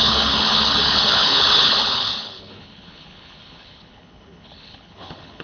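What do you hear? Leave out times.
Handheld electric tile cutter cutting through a ceramic wall tile.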